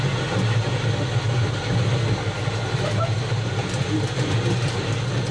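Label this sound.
coffee machine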